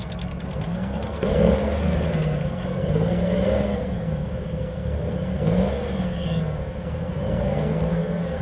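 Diesel engine of an M113-type tracked armoured personnel carrier running and revving up and down several times as the vehicle creeps forward at low speed.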